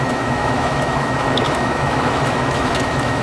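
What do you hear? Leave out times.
Steady noise inside a vehicle cabin.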